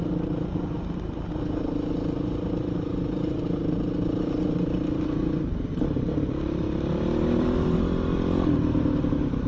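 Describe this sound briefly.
Dirt bike engine running under the rider.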